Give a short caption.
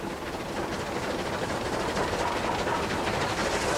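Unrebuilt Bulleid Pacific steam locomotive working hard past, its exhaust beats growing louder as it nears.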